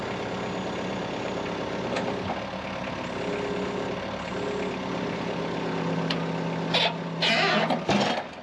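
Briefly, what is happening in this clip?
Wood-Mizer portable bandsaw sawmill running. Its engine is heard first.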